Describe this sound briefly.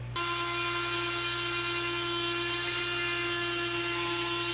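Power tool running under load, with a steady whine whose pitch drifts a little.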